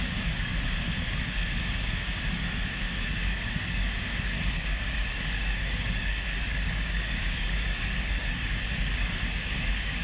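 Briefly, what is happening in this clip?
Motorcycle cruising at a steady speed: wind rushing over the microphone with the engine's drone underneath, even and unchanging.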